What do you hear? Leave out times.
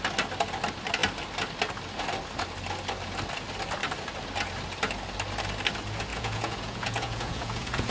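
Heavy rain falling.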